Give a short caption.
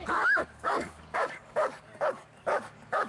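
German shepherd barking at a helper standing in a training blind, the bark-and-hold guarding exercise of protection work.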